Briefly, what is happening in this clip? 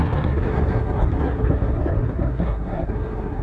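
Honda NC700's parallel-twin engine running under way on a gravel track, its note rising and falling again and again as the throttle is opened and eased, over a steady rush of wind and road noise.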